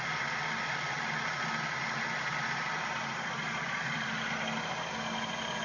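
Central Machinery 12x36 metal lathe running at speed, its motor driven by a variable frequency drive: a steady hum with a higher steady whine.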